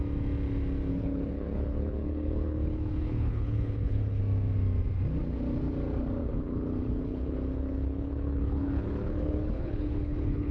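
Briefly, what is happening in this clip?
Yamaha Tracer 7's 689 cc parallel-twin engine through an aftermarket GPR exhaust, ridden hard. The engine pitch climbs and falls over and over as the bike accelerates and backs off, dropping sharply several times.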